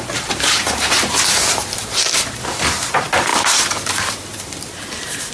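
Soft rustling and crinkling of a large picture book's pages as it is handled and a page is turned, in a run of short swishes that is loudest about two and three and a half seconds in.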